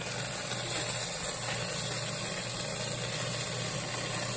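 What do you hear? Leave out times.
Coin-counting machine running steadily, its motor humming while a stream of quarters rattles through it as they are poured in from a plastic bucket.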